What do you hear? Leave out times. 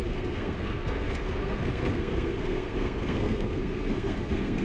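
Steady wind rush buffeting an action camera's microphone as a bicycle coasts downhill at speed, mixed with tyre noise on asphalt.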